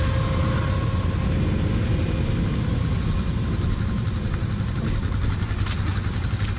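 Quad (ATV) engine idling steadily at close range, with a few faint clicks in the second half.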